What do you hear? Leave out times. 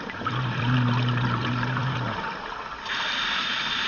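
Scuba regulator breathing underwater, three full breaths: a hissing inhale through the demand valve alternates with a low burbling rumble of exhaled bubbles.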